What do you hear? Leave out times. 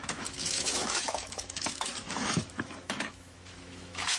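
Cooked sururu mussel shells clattering in a plastic crate.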